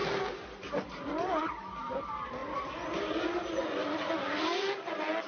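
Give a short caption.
Drift car's engine revving hard, its pitch constantly rising and falling as the throttle is worked mid-slide, with tyre squeal from the sliding tyres.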